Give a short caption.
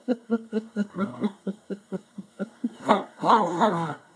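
A dog vocalising in play.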